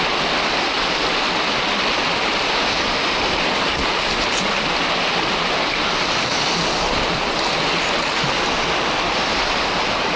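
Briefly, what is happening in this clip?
River water flowing, a steady rush with no break.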